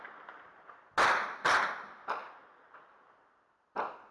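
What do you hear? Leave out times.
Heavy gunfire.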